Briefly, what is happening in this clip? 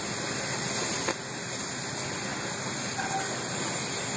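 Steady high hiss of a cutting torch working through the steel tank of a water tower.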